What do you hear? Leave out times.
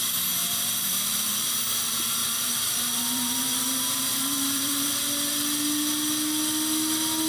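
Moore G18 jig grinder's grinding spindle starting up and running.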